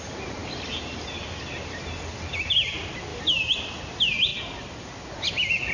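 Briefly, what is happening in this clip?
Wild songbirds singing.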